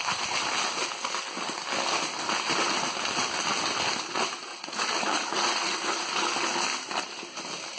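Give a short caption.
Newspaper packing crinkling and crackling as hands pull wrapped bundles from a cardboard box and unwrap them, with irregular sharp crackles throughout.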